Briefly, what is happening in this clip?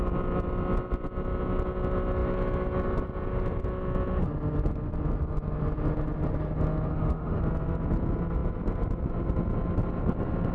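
Motorcycle engine cruising at highway speed over a steady hiss of wind and wet road.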